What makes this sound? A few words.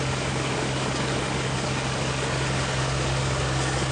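truck engine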